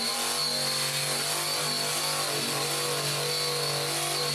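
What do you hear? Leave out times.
Eastwood Contour SCT surface conditioning tool running steadily, its abrasive disc grinding paint off a car's sheet-metal trunk lid: a constant motor whine over a gritty hiss.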